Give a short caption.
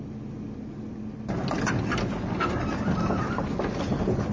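Vehicle driving over a rough dirt track, heard from inside the cab: road and engine noise with frequent rattles and knocks.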